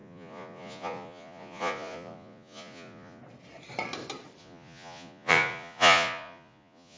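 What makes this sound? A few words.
pot lid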